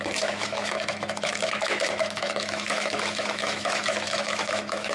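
Wire whisk beating eggs in a plastic bowl: rapid, uneven clicking and scraping of the wires against the bowl.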